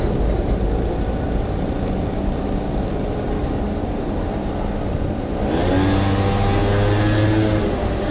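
Street traffic with a steady low rumble of cars on the road. A little past halfway, a car engine's note rises as it accelerates, then holds steady.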